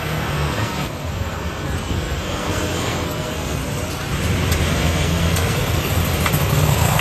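Street traffic: motor scooters and cars passing on a busy road, a steady low rumble that grows louder about halfway through, with a few light clicks near the end.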